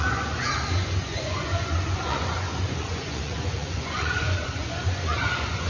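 Indoor swimming pool: steady splashing and spraying water from the pool and its water-play tower, with children's voices calling out now and then.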